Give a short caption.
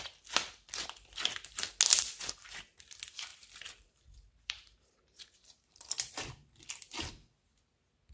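Slime being handled and pressed in a plastic tub: irregular bursts of sticky crackling pops and squelches, with short pauses between.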